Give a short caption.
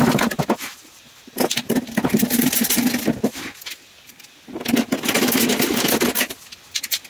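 Hand screwdriver driving screws into a metal airsoft gearbox shell.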